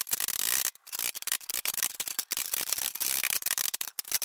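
Irregular metal clicks, taps and scraping from working a bent steel brake backing plate back into shape, a rapid, uneven string of short knocks over a steady hiss.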